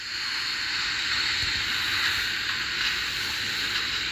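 Steady, even hiss of background noise with no speech, sitting high in pitch.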